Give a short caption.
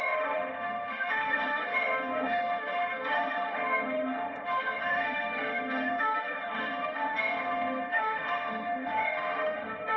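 Church bells of medium-heavy rib cast by the Petit & Gebr. Edelbrock foundry ringing together from the tower, their strikes overlapping steadily into a continuous peal.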